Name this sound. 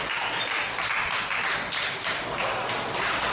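crowd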